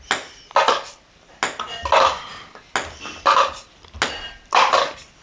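Ping-pong ball bounced repeatedly off the floor and caught in a handheld cup, making a steady series of sharp clicks about every half second to second.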